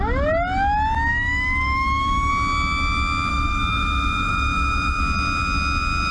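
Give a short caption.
Fire truck siren sounding during an emergency response, its pitch sliding in long slow sweeps.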